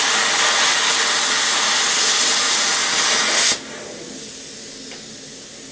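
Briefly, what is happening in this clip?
Harbor Freight plasma cutter firing on a 3/4-inch block of 6061 aluminum.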